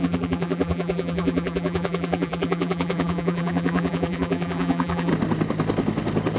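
Bell UH-1 Huey helicopter hovering low, its two-bladed main rotor beating in a fast, even chop of about ten beats a second over a steady low hum.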